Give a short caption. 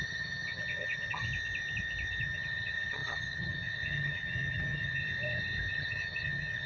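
Insects droning with a steady high pitch.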